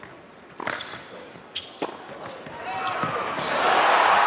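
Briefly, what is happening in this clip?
Tennis point on an indoor court: a series of sharp tennis-ball bounces and racket hits with brief shoe squeaks.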